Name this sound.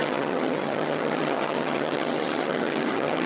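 subway train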